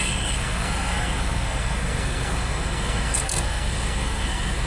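Toyota Etios cabin AC blower fan running steadily over a low hum, with its squirrel-cage wheel freshly cleaned of debris so that the earlier noise is gone. A couple of light clicks about three and a half seconds in.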